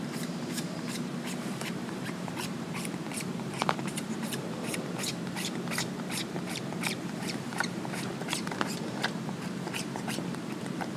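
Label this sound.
kitten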